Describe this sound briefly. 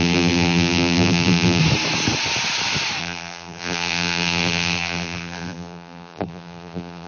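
Electric woodworking power tool running.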